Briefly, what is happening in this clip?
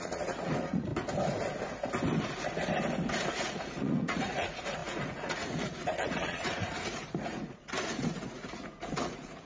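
Broken rocks and gravel clattering and scraping as they are gathered by hand and dropped into basins: a dense, irregular run of stone-on-stone knocks.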